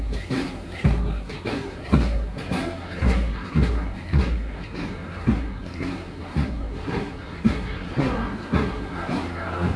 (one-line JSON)
{"title": "Kangle Rd., 宜蘭市新民里 - Festival", "date": "2014-07-26 19:51:00", "description": "Festival, Traffic Sound, At the roadside\nSony PCM D50+ Soundman OKM II", "latitude": "24.76", "longitude": "121.75", "altitude": "15", "timezone": "Asia/Taipei"}